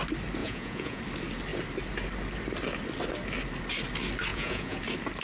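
Eating and table noise: scattered light clicks and taps of forks on plates and dishes, at an uneven pace, with a louder click near the end.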